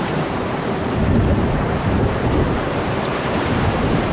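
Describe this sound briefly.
Whitewater of a river rapid rushing and splashing around a kayak, growing steadily louder as the boat runs down into it, with low rumbles of wind on the microphone.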